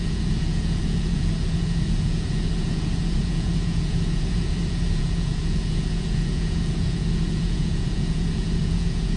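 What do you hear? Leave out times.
Steady, loud drone of ship's engine-room machinery: a constant low hum and rumble.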